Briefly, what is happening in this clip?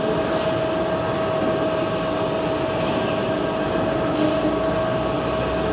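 Tubular motor of a very large motorised roller blind running steadily as the blind rolls up, a constant hum with one clear steady tone.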